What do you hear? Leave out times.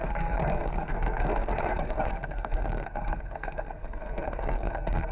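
Bicycle riding over a rough dirt track: a continuous rumble of tyres on dirt and gravel, with many small rattles and knocks as the bumps jolt the bike and camera.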